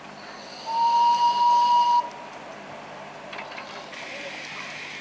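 Miniature steam locomotive's whistle blown once, about half a second in: a single steady tone lasting just over a second that cuts off sharply.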